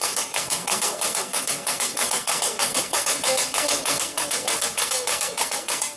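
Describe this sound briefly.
Matraca.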